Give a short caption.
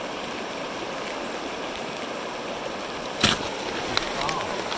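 Shallow river running steadily over rocks, with a few brief, sharp louder noises scattered through.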